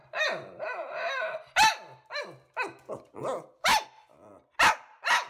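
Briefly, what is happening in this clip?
A Shih Tzu 'talking'.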